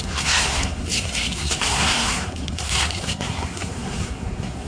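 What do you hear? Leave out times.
Dry, crumbly mud being squeezed and crushed by hand, its grains and dust pouring back down in an irregular string of gritty crunching rushes.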